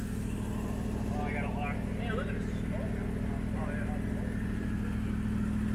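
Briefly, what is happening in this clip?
An old hearse's engine idling steadily.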